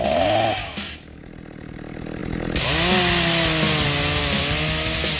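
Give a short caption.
Two-stroke chainsaw revving briefly.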